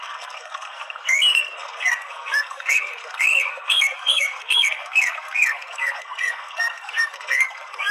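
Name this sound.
leafbird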